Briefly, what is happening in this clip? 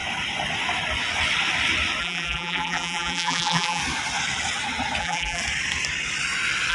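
Steady hiss of rain and tyres on a wet road.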